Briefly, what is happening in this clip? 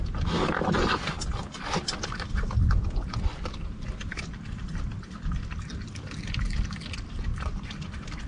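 Raccoons feeding at close range from a glass jar of wafer cookies, with crunching and chewing clicks and a few louder snuffling bursts.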